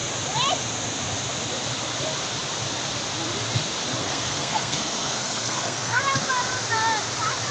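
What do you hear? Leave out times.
Monsoon waterfall cascading over rock: a steady, unbroken rush of falling water.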